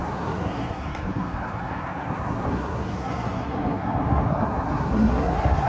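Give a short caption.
Street traffic.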